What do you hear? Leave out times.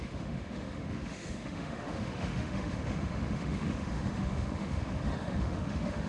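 Freight train of tank cars rolling past, a steady low rolling noise of steel wheels on rail.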